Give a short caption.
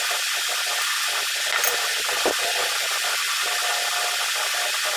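Steady hiss of background noise.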